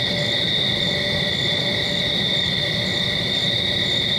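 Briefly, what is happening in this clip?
Night chorus of crickets: a steady high trilling.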